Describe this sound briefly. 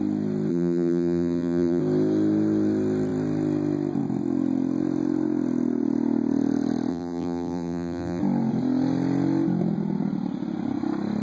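Freshly rebuilt first-generation Honda QA50 minibike's small single-cylinder four-stroke engine running as it is ridden, its note rising and falling with the throttle.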